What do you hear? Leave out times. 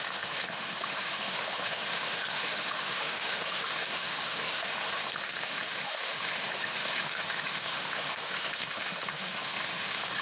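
Steady sound of running water like a flowing stream: an even, unbroken rush with no pauses or rhythm.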